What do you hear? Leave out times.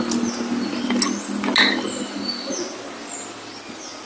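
A few light clicks and taps.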